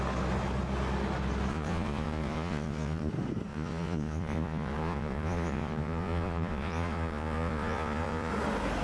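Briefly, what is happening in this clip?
A vehicle's engine running steadily at low revs, a constant low hum that barely changes.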